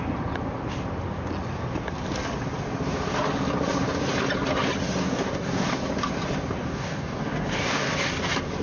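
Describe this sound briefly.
Irregular metal clicks and scraping of hand tools working on brake-line fittings under a vehicle.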